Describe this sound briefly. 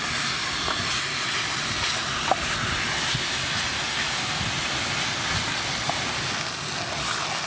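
Chunks of buffalo meat sizzling steadily as they brown in a pot over a wood fire.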